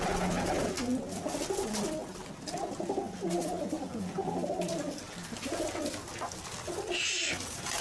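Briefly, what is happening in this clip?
A loft full of domestic high-flying pigeons cooing, many calls overlapping throughout.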